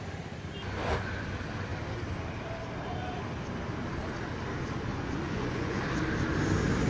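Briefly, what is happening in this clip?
Road traffic: motor vehicles and motorbikes running past in a steady rumble, with indistinct voices.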